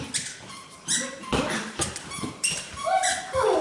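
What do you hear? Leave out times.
Maltipoo puppies at play giving short, high yips and whines, several of them falling in pitch, with a few sharp knocks in between.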